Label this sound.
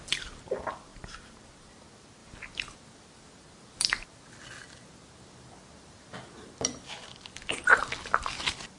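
chewing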